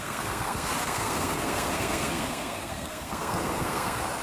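Small waves breaking and washing up a shingle-and-sand shore, the surf swelling to its loudest about one and a half seconds in, then easing.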